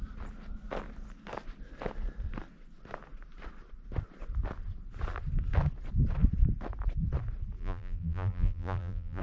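Footsteps crunching on a snow-covered, icy gravel driveway, about three steps a second. A low rumble builds under them from about four and a half seconds in.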